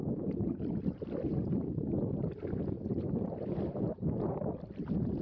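Wind rumbling on the microphone, mixed with water splashing and sloshing around a kayak on a river.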